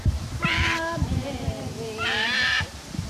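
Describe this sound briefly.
Two short, high, whining vocal sounds from a young child.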